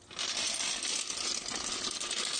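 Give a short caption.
Steel hydraulic floor jack rolled and dragged across rough pavement, its wheels and frame rattling and scraping.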